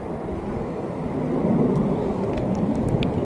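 Low, steady outdoor rumble that swells about one and a half seconds in, with a few faint clicks in the second half.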